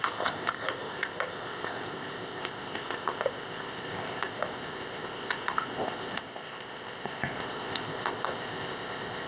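Remote-control buttons clicking as they are pressed, about a dozen sharp clicks in quick runs of two to five, over a faint steady electrical hum.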